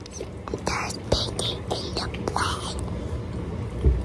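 A child whispering close to the microphone: short breathy puffs, too soft to make out as words.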